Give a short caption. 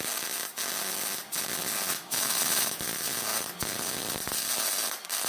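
Wire-feed (MIG) welding arc on steel plate, crackling.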